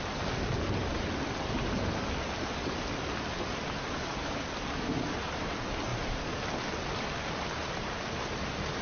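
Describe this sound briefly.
Steady rain falling, a faint even hiss, with a few brief soft low rumbles scattered through.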